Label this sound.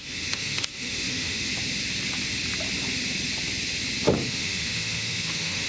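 hiss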